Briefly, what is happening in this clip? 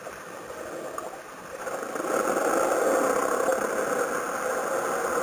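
Muffled underwater noise picked up by a camera held below the surface while snorkelling.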